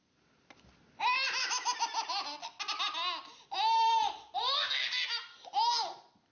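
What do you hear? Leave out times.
A baby laughing hard.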